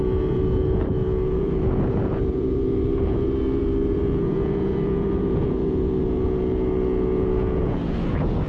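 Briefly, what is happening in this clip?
A 50cc moped engine under way, heard from the rider's seat.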